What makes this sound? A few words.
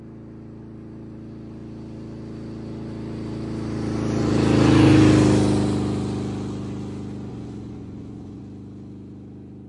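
motorcycle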